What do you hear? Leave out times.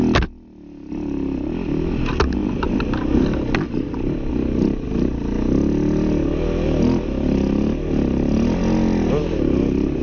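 Enduro dirt bike engine revving up and down constantly as it is ridden hard through snow.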